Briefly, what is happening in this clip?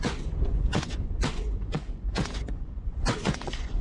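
Rapid rifle fire.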